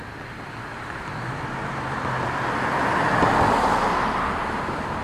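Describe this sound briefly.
A car passing by on the street.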